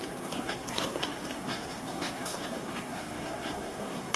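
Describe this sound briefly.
Close-miked eating: biting into and chewing crispy fried chicken.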